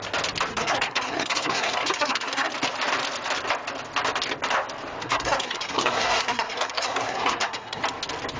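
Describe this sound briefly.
Heavy tropical rain and hail pelting the roof and windows of a car, heard from inside the cabin as a dense, loud drumming of countless impacts.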